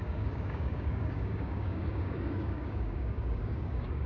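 Gusty wind buffeting the phone's microphone: a steady, churning low rumble with no distinct events.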